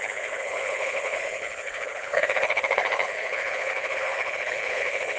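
Chorus of frogs calling, a dense, rapid pulsing trill that keeps on steadily, with a louder bout about two seconds in lasting about a second.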